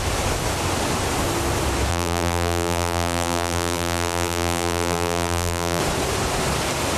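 Steady wind blowing across the microphone: a continuous rushing hiss with a low rumble underneath.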